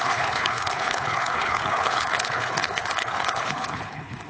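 ATR 72-500's twin turboprop engines and propellers running as it rolls out on the runway after landing: a steady rushing drone that fades away near the end.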